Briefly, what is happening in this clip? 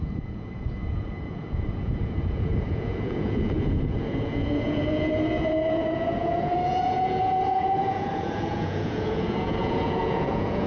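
Electrostar electric multiple unit accelerating, its traction motors giving a whine that climbs steadily in pitch.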